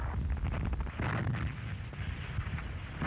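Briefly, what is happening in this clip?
Gunfire and shell explosions.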